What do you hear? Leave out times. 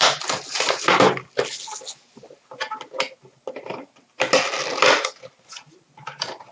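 Hands handling and opening a small cardboard puck box: irregular crinkling, scraping and crackling of the packaging.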